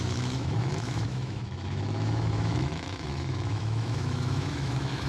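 Several demolition derby compact cars' engines running and revving together, a loud, steady drone that rises and falls in pitch.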